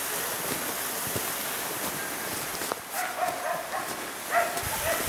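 A dog barking in a series of short, high yips, one drawn out like a whine, starting about halfway in over a steady hiss.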